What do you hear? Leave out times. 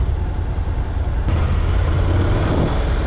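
Car driving along city streets: a steady rumble of engine and tyre noise, heard from inside the car.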